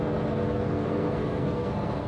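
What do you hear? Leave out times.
1975 Ford Bronco's engine running under way, heard from inside the cab.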